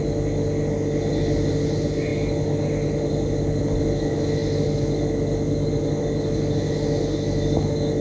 Soundscapes > Indoors
My refrigerator (Mijn Koelkast)
quiet Sound of my refrigerator.
home, Kitchen, refrigerator